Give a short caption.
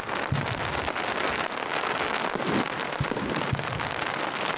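Aerial fireworks going off: a dense crackling of many small reports, with dull thumps of shells bursting now and then.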